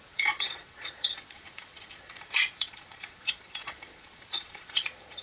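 Small plastic clicks and taps as a G.I. Joe action figure is pressed into the seat of the plastic Ninja Lightning toy cycle, with one sharper click a little under two and a half seconds in.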